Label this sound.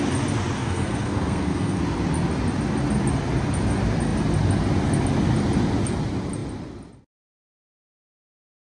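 traffic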